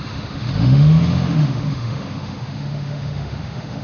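Jeep Cherokee XJ's engine revving up about a second in and dropping back, under load as the 4x4 crawls across a ditch, then running steadily at low revs.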